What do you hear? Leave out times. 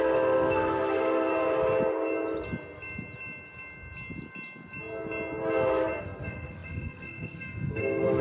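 Amtrak P42DC diesel locomotive's multi-note air horn sounding a series of long and short blasts as the train approaches, a warning for the grade crossings it is nearing.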